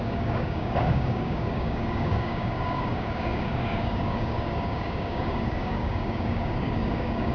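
Keihan 3000 series electric train heard from inside the car, running steadily: an even rumble of wheels on rail with faint steady motor tones and a single knock about half a second in.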